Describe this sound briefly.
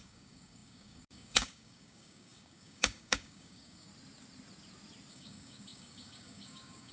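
Sharp knocks and snaps of a machete and sticks being worked: a few single strikes.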